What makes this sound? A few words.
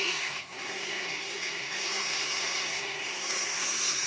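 toy excavator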